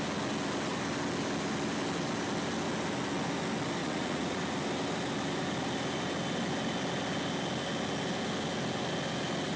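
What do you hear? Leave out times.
Cabin noise of a Grumman AA-1 light plane in cruise: its 108 hp four-cylinder Lycoming O-235 piston engine and propeller running steadily, heard loud from inside the cockpit, with a thin high whine held over it.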